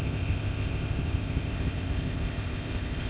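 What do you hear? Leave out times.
Harley-Davidson Iron 883's air-cooled V-twin running steadily at idle, heard close up from the rider's seat.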